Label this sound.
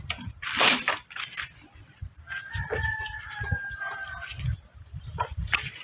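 bamboo poles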